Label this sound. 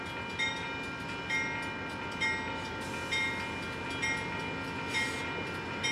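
locomotive bell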